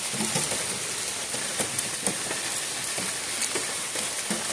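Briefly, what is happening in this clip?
Steady rain falling on leafy forest trees: an even hiss with many scattered separate drops ticking close by.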